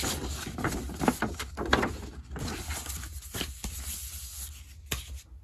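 Handling noise: a folded paper poster rustling as it is moved aside, with scattered light taps and clicks as items are picked up and set down on the table mat.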